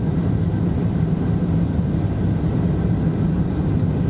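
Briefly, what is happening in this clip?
Cabin noise of a Boeing 747-200 in its climb after takeoff, heard from a window seat over the wing: a steady low drone of the Rolls-Royce RB211 turbofans at climb power and the airflow past the fuselage.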